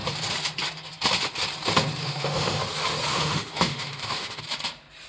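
A foil-covered metal baking tray sliding into an oven along the rack rails: scraping and rattling of metal on metal with many sharp clicks and foil crinkling over a low hum, dying away about four and a half seconds in.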